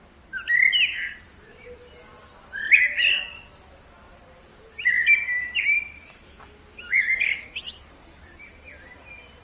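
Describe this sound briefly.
Middle spotted woodpecker calling.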